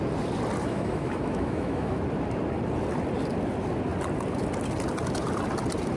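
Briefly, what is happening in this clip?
River water rushing steadily over rocks, with some wind on the microphone.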